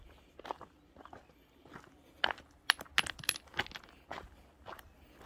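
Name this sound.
footsteps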